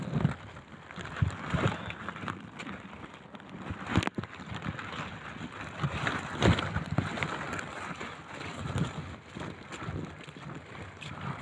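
Footsteps and rustling on a wet, muddy mountain trail: irregular sloshing with dull thumps and a sharp click about three and a half seconds in.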